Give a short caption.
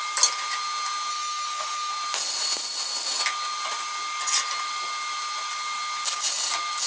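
Arc welding on steel.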